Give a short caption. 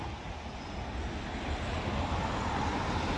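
Road traffic.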